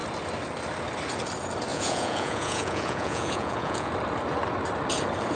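A steady low rumble of a vehicle engine running.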